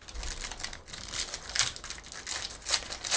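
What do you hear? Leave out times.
Foil wrappers of 2023/24 Panini Donruss Basketball hobby packs crinkling and tearing as packs are ripped open.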